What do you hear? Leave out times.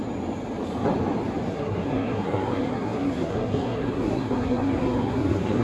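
Stockholm metro train approaching through the tunnel into the station, its rumble growing steadily louder as it nears.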